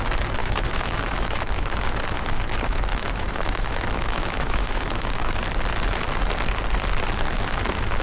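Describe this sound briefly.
Steady rain, a dense crackle of individual drops striking close by, with a constant low rumble underneath.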